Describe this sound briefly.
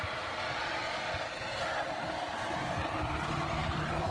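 Fire extinguishers discharging together: a steady, loud hiss that does not let up.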